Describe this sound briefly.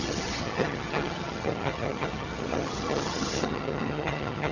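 A JR 205 series 5000-番台 electric train running past, its wheels clacking over the rail joints.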